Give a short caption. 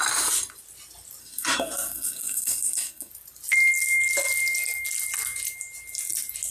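Wooden spoon scraping a moist tuna and pepper filling out of a frying pan onto a ceramic plate: light scrapes and knocks.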